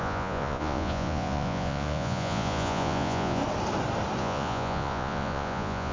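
Steady freeway traffic noise: a constant wash of passing vehicles and engine noise.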